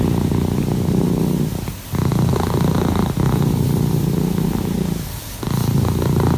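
A cat purring, a low pulsing rumble in three long stretches with brief breaks between them.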